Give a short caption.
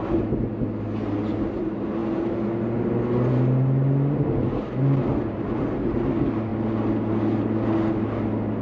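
Lotus Emira's supercharged V6 heard from inside the cabin on a light-throttle drive.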